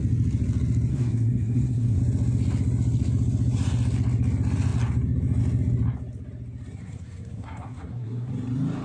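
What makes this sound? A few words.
engine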